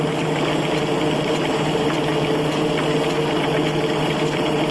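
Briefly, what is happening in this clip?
Steam traction engine driving a threshing drum through a long flat belt: steady machinery running with a hum of several tones.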